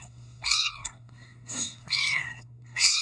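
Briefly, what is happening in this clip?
Young grey British shorthair kitten crying loudly and repeatedly.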